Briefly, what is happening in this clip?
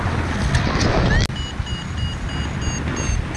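Wind rushing over the camera microphone in flight, with a paragliding variometer beeping through it in short, evenly spaced beeps.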